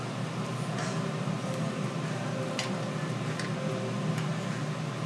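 Steady background noise of a street food stall: a low rumble with a few short, light clicks.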